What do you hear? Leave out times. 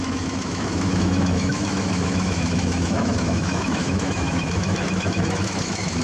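Diesel engine of a 50-ton Zoomlion ZE490EK-10 ripper excavator working under load, its note rising and falling as the hydraulics drag the ripper shank through limestone.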